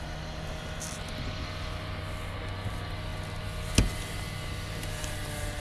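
Old Town Sportsman Autopilot 136 kayak's electric trolling motor running steadily, a low hum with a thin whine over it. A single sharp click about four seconds in.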